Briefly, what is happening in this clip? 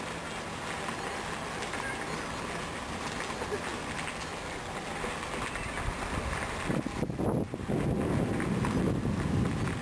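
Outdoor park ambience heard while walking: faint distant voices, with wind gusting on the microphone in several heavy rumbling surges.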